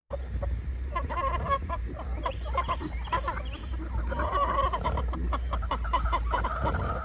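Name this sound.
farm animals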